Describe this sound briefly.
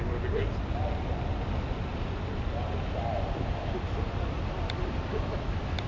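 Steady low rumble of wind on the microphone, with faint distant voices and a few light clicks.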